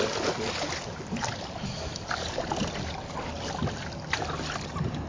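Steady wind and water noise around a small fishing boat, with a few faint clicks and knocks.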